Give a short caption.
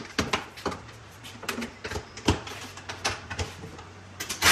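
Scattered knocks, clicks and clunks of a metal bracket and tools being handled on a fiberglass jet ski.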